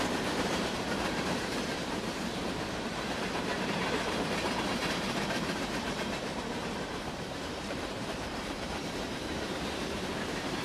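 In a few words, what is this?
freight train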